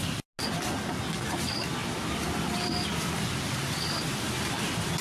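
A spoon clinks sharply against a small bowl several times in quick succession near the end, over a low background haze. Short high chirps repeat about once a second. The sound cuts out for a moment about half a second in.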